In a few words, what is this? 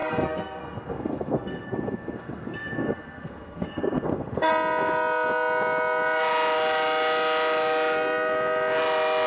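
locomotive horn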